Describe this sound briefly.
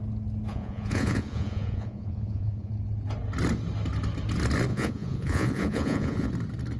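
Ferrari V12 engine idling.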